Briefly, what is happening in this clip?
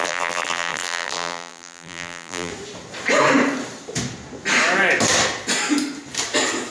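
Audience applauding in a hall.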